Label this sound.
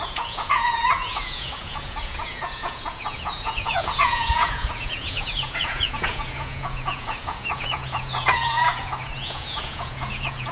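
rooster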